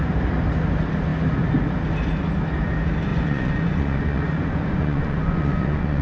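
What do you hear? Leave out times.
Heavy diesel log-yard machinery, including a wheel loader carrying logs, running with a steady low drone.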